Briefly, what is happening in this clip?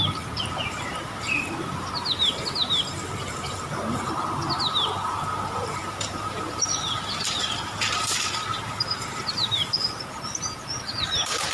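Small birds chirping faintly and repeatedly, each call a short falling note, over a faint steady high tone.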